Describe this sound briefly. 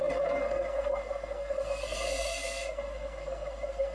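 Underwater sound of a scuba diver breathing through a regulator.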